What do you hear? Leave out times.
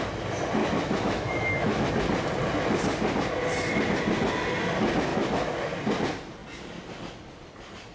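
South Western Railway electric multiple-unit train passing over a level crossing: a loud rumble of wheels on rail with a repeated clatter as the wheelsets cross a rail joint.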